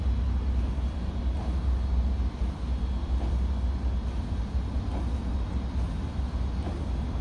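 1912 Polson #2, a Baldwin 2-6-2 steam locomotive, idling: a steady hiss of escaping steam over a low rumble, with faint soft beats about every couple of seconds.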